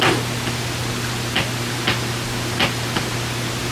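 About five light, irregular clicks, the first and loudest just after the start, over a steady low hum.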